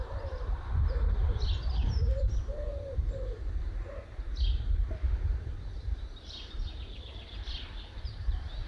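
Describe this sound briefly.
Garden birds chirping and singing in short high phrases throughout.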